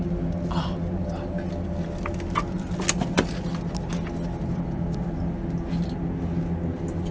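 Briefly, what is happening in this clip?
Steady low droning hum made of several held tones, with a few sharp clicks and knocks.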